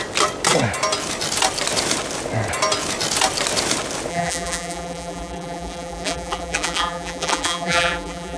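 Steel panels of a folding Savotta Big Bad Stove clinking and knocking together as it is slotted into shape: a string of sharp metal clanks with a quieter gap a little past the middle.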